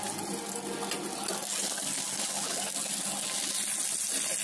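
Rohu fish pieces sizzling steadily as they fry in hot oil in a pan, with two light clicks of the spatula against the pan about a second in.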